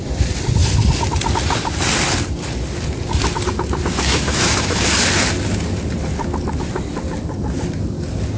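A hen clucking in several short runs of quick, soft notes, while dry oak leaves rustle and crackle as she scratches through them, the leaf noise loudest about four and a half seconds in.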